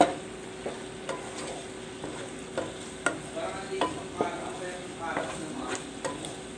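Chicken wings and sliced red onion sizzling in oil in a nonstick pot while being sautéed, with a wooden spatula scraping and knocking against the pot about once a second as they are stirred.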